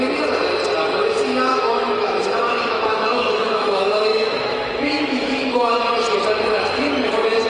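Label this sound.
tennis ball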